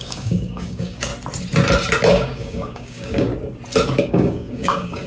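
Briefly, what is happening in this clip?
Close-up eating sounds picked up by clip-on microphones: gulps of milk from a glass, a child chewing a donut, and several short, sharp clinks and knocks of a glass and a plate on the table.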